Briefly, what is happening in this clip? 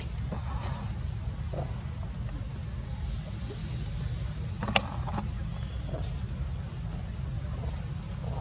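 Macaques eating jackfruit.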